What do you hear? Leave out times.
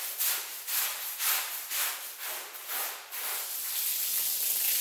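Water spraying hard from a hose lance onto a wet rug in a steady hiss.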